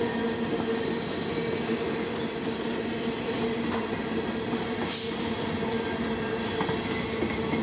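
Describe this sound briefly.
Covered hopper cars of a freight train rolling past close by: steel wheels running on the rails in a continuous rumble with a steady droning hum, and a few sharp clacks now and then.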